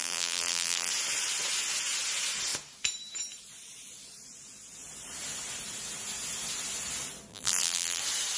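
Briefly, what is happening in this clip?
PrimeWeld Cut60 plasma cutter at 60 amps cutting rusty steel plate: a loud, steady hiss of the arc and air jet.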